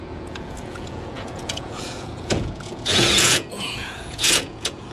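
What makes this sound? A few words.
cordless drill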